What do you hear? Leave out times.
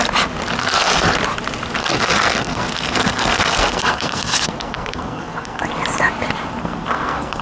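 A Shih Tzu digging and nosing in a plastic bag.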